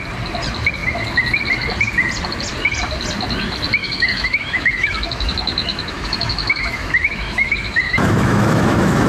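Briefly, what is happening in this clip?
Wild birds chirping in short repeated calls over a high, steady pulsing trill.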